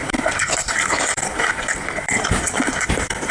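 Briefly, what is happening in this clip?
Close-miked eating sounds of a person eating mutton curry and rice by hand: chewing with faint, irregular small clicks and crackles.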